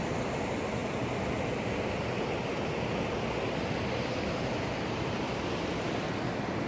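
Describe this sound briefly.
Mountain creek rushing and splashing over rocks and a small cascade: a steady, unbroken rush of water.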